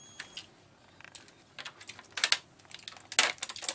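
Thin clear plastic lid being worked off a plastic tub of sweets by hand: scattered sharp clicks and crackles, mostly in the second half.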